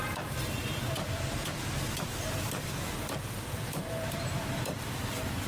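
Steel cleaver chopping roast duck on a thick wooden chopping block: sharp chops about twice a second, over a steady low rumble.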